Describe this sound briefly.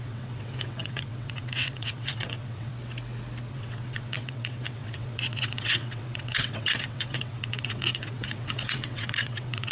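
Scattered small plastic clicks and scrapes from the time-setting wheel of the Cogsworth clock's battery movement being turned by finger, with a few sharper clicks standing out.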